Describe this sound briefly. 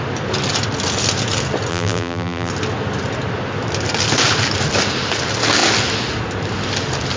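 Live improvised sound of objects being handled: a continuous rustling, crackling noise.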